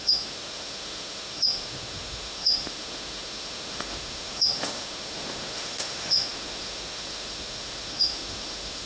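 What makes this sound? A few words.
bird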